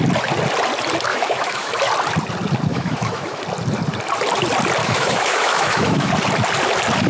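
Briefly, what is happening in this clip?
Small wind-driven lake waves lapping and splashing against shoreline rocks in uneven washes, with gusts of wind buffeting the microphone.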